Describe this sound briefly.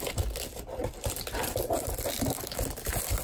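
Plastic shrink wrap crinkling and tearing as it is peeled off a cardboard trading-card box: an irregular run of crackles with a few sharper snaps.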